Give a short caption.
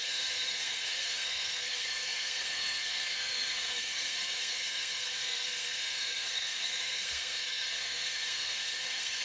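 MAPP gas torch burning with a loud, steady hiss, heating the file-steel blade for hardening.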